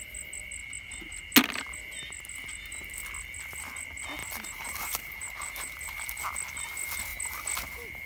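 Night chorus of crickets and other insects: a steady high trill under a higher, rapidly pulsing chirp, about five pulses a second. A single sharp knock about a second in.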